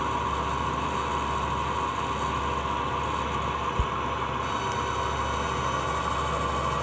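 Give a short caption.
Metal lathe running steadily at roughly 500 to 700 rpm, spinning a large DC forklift traction motor armature while the tool takes a very fine power-fed cut across the copper commutator.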